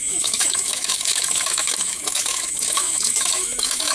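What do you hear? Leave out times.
Small cleaned fish being scrubbed by hand with salt in a stainless steel bowl.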